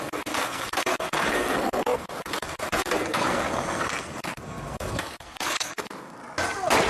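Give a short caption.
Skateboard wheels rolling on concrete, broken by many sharp, irregular clacks and slaps of the board popping and landing.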